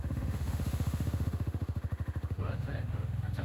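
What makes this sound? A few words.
motorcycle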